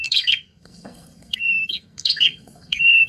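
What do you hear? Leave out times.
Ashy tailorbird calling excitedly.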